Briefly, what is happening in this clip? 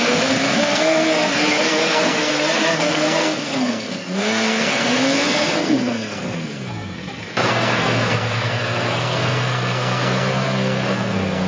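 Off-road competition vehicles' engines revving hard, their pitch rising and falling again and again as they claw up steep loose dirt climbs. The sound changes abruptly several times as one vehicle gives way to another.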